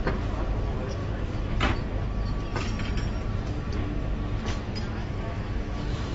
Marktplatz, Halle (Saale), Deutschland - market walk
walking over a small market at Marktplatz Halle, Monday morning
(Sony PCM D50, Primo EM172)